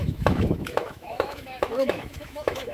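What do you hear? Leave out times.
Pistol shots fired in quick pairs and short strings as a shooter works through a practical shooting stage.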